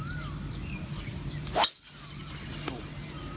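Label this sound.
golf drive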